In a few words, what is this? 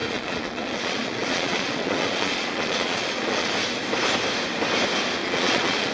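train horn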